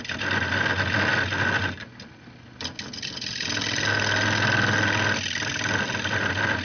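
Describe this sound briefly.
Wood lathe running with a steady motor hum while a cherry bowl blank spins.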